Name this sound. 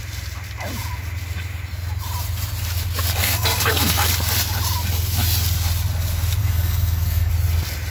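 wind and rustling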